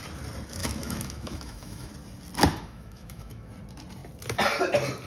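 Kitchen knife slitting the packing tape on a cardboard shipping box: scraping and rustling of blade on tape and cardboard, with a sharp knock about two and a half seconds in.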